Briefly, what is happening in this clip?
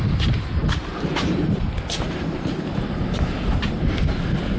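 Wind buffeting the microphone in an uneven low rumble, with scattered faint clicks and knocks.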